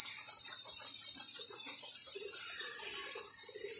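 Steady high-pitched insect chorus, with faint scattered lower sounds under it.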